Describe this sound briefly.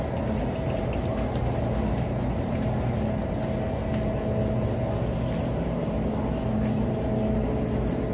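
Steady city street background: a low rumble with a constant hum, with faint ticks of footsteps on the pavement.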